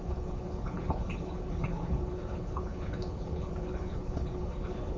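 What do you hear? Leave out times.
Thin stream of tap water from a kitchen faucet trickling into a stainless steel sink.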